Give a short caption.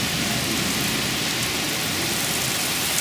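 Heavy rain pouring steadily onto a wooden deck and lawn.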